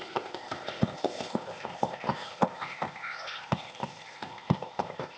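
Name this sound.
wooden tamper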